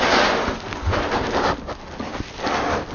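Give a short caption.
Cardboard shipping box rustling and scraping as it is handled and tipped over.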